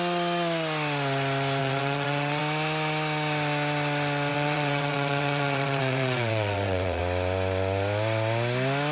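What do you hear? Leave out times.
Husqvarna 353 two-stroke chainsaw cutting firewood logs at high revs in two long cuts, its engine speed sagging and climbing as the chain works through the wood.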